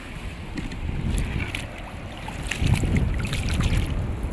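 Wind rumbling on the microphone over shallow sea water sloshing, with scattered small splashes and crackles. The rumble grows louder about two and a half seconds in.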